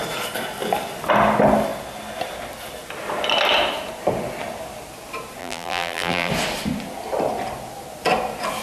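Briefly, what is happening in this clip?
Japanese Ryoba pull saw making a 45-degree cut through a small wooden workpiece.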